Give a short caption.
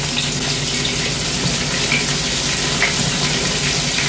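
Pot of chickpea rice at a rolling boil, bubbling steadily, with salmon frying in a pan alongside and a few faint ticks and pops.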